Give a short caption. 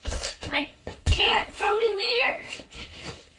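A child's wordless vocal sounds with knocks and thuds of a small ball on a door-mounted mini basketball hoop and the door, ending in a louder run of knocks and noise.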